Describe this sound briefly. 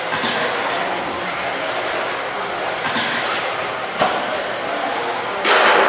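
1/10-scale electric RC touring cars with 21.5-turn brushless motors racing: high motor and gear whines rising and falling in pitch as the cars pass.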